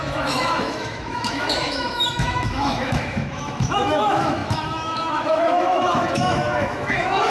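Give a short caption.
Indoor volleyball play.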